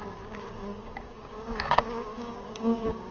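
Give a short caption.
Honeybees buzzing close up among the hive frames. A few knocks and bumps come first.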